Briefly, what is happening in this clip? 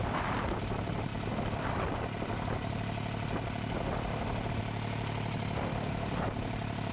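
Fishing boat's engine running steadily with a low hum.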